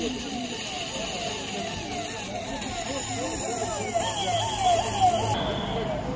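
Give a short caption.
Vehicle siren sounding in a rapid yelp.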